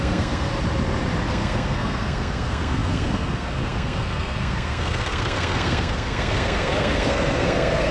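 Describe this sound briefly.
KTM 1290 Super Adventure's V-twin engine running at road speed, with heavy wind rumble on the microphone.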